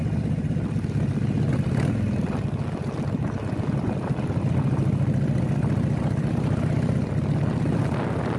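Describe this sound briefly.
Harley-Davidson Sportster V-twin engine running steadily while riding at speed.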